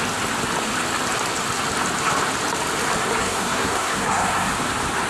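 Steady outdoor water noise, an even rain-like hiss with a few faint ticks.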